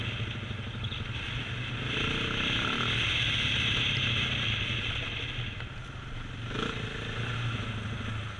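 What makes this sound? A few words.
motorcycle engine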